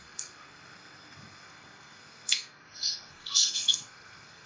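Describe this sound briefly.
Computer mouse clicks and scroll-wheel ticks over faint hiss.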